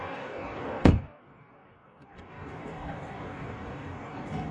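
Driver's door of a 2018 Ford Expedition pulled shut with a single solid thump about a second in. The outside noise drops away once it is closed.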